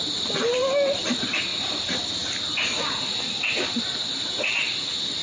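Steady high chirring of night insects, with a few scattered short chirps and a brief wavering cry about a second in. Near the end a fast run of chirps begins.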